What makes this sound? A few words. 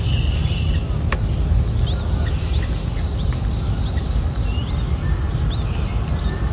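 bulbul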